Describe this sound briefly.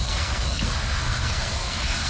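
Garden-hose spray nozzle spraying water onto a dog's wet coat and the concrete, a steady hiss and splatter, over a low rumble of wind on the microphone.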